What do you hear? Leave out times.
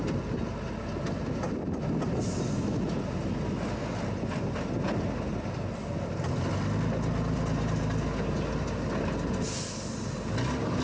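Tatra 813 8x8 trial truck's diesel engine labouring under load on a steep climb.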